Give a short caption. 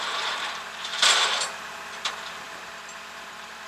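Tow chains and hooks clinking and rattling against a flatbed's steel deck as a car is chained down.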